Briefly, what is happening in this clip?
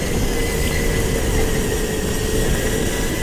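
A rental go-kart running at speed, its motor giving a steady whine that rises and falls in pitch as it speeds up and slows for corners, over a rushing noise.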